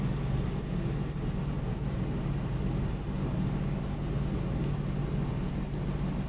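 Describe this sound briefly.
A steady low hum of background noise, even in level throughout.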